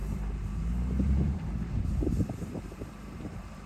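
A wheel loader's diesel engine running steadily as it holds a raised bucket of crushed stone, dropping back about one and a half seconds in. Shortly after, a brief clatter as the stone pours into the steel body of the tipper.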